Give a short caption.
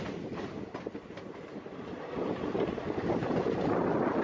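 Passenger train coaches running on the track: steady wheel rumble with irregular clickety-clack as the wheels cross rail joints and points.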